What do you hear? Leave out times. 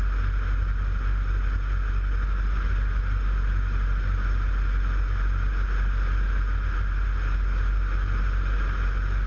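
Engine and propeller of a Jabiru light aircraft running steadily in flight, heard from a camera mounted on the wing, a steady low drone with no change in pitch.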